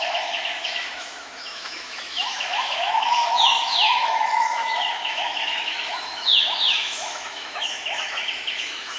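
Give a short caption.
Zebra finches calling with repeated short, falling chirps, the courtship calls of a caged pair.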